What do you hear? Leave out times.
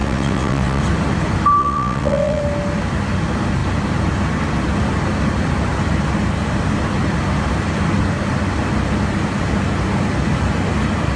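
Steady rushing noise inside a jet aircraft in flight at cruise altitude.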